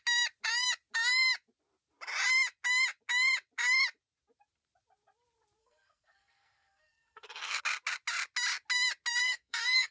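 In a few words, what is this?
chicken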